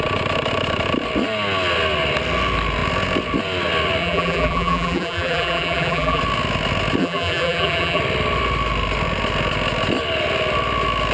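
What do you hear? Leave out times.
Yamaha YZ125 two-stroke single-cylinder engine heard close up while the motocross bike is ridden.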